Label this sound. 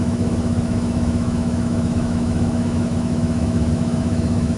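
machine hum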